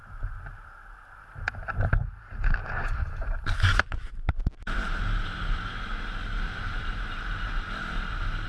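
Knocks and clatter for about five seconds, then a sudden switch to the steady rush of wind over a helmet-mounted camera with the low rumble of a 160 cc pit bike's engine while riding.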